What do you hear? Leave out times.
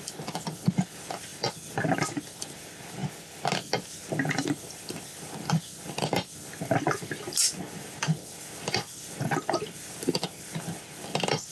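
Light, scattered clicks, taps and clinks of a plastic baster and glassware being handled at a one-gallon glass jug of wine must, with a few small liquid sounds between them.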